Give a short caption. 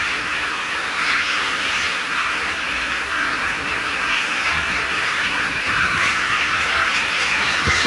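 A flock of birds calling and chattering nonstop.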